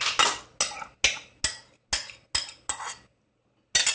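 A utensil repeatedly clicking against a small bowl as melted butter is scraped out of it into a glass bowl, about two to three sharp clinks a second. The clinks stop a little after three seconds, and one more comes near the end.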